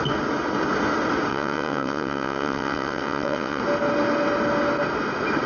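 Worldstar MBR-1 multi-band radio being tuned between stations: its speaker gives a steady hiss of static with faint snatches of broadcast. About three and a half seconds in, a steady whistle is heard for about a second.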